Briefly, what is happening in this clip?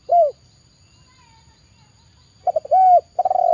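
Spotted dove (tekukur) cooing.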